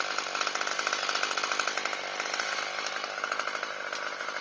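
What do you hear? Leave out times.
A chainsaw running steadily.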